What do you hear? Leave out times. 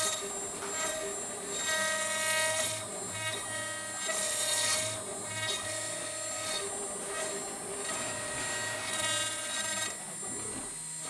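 DIY CNC router cutting into a wooden board.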